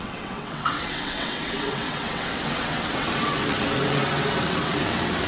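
Electric tattoo machine switched on about a second in, then buzzing steadily while its needle works into the skin.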